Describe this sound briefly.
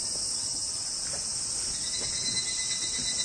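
Cicadas singing in the tree canopy: a loud, steady high-pitched chorus.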